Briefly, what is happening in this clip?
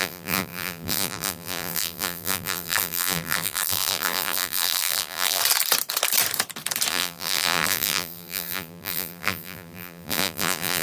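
Crinkling and tearing of a sealed plastic album pouch being peeled open by hand, mixed with small clicks and clacks of a plastic CD jewel case. The rustling comes in irregular spurts.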